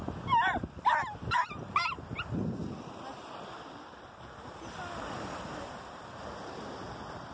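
A small dog gives four short, high whining yips about half a second apart, then waves wash on the shore with wind on the microphone.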